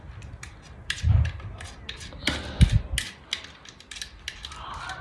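Scattered light clicks and ticks, with a couple of dull thumps, from small plastic valve-stem caps being handled and screwed onto a car wheel's valve.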